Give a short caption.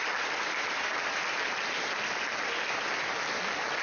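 Audience applauding.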